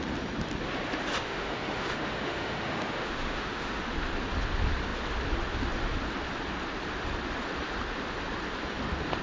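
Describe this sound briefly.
Wood fire burning under a pan.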